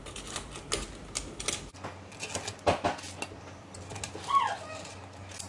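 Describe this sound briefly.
Metal kitchen tongs clicking and scraping against the Instant Pot Duo Crisp's air fryer basket as pieces of air-fried chicken are picked up.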